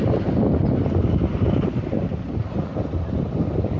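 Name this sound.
wind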